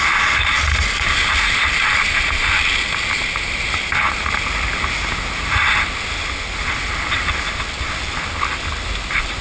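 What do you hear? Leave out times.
Riding a chairlift: a steady low wind rumble on the camera's microphone.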